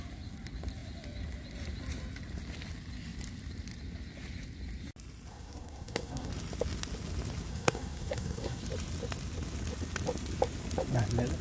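Wood fire crackling and popping under crabs grilling on a wire rack, with faint sizzling. After a cut about four and a half seconds in, the sharp pops come thicker, along with a run of short pitched notes a few times a second.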